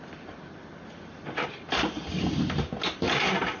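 Paper trimmer's scoring blade drawn along its rail to score a fold line in cardstock, followed by the card being lifted and turned on the plastic trimmer. After a quiet start, sharp plastic clicks about two and three seconds in, between bursts of scraping and rustling.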